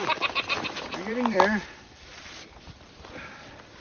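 Human voices only: a burst of laughter tailing off at the start, then one short wordless voiced sound, rising then falling in pitch, about one and a half seconds in. After that only quiet outdoor background.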